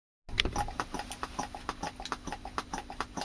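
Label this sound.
vacuum pump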